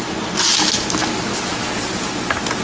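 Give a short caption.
Small clicks and light taps from a toddler's fingers handling food on a plastic high-chair tray.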